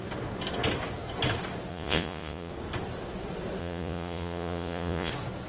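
Sliding window sash being moved in its frame, with a few sharp knocks and clicks as it meets the sash lock, over steady background noise.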